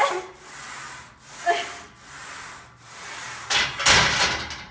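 One-arm Smith machine rows: short strained vocal sounds from the lifter and repeated rubbing and sliding noise, rising and falling about once a second. A louder scrape or clatter comes about three-quarters of the way through.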